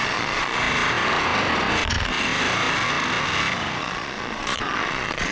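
Steady wind rushing over a helmet camera's microphone under an open parachute canopy, with a loud knock about one and a half seconds in and a few smaller knocks near the end.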